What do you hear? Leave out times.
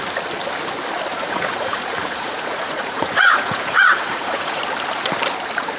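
Shallow mountain creek running steadily over rocks. Loud short sharp sounds cut through it several times.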